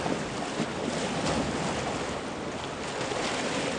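Steady wash of sea surf against shoreline rocks, mixed with wind noise on the microphone.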